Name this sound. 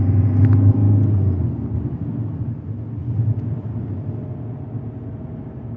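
car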